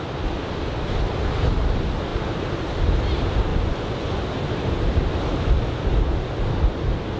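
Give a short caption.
Chest-high typhoon swell breaking on a sandy beach, a continuous wash of surf.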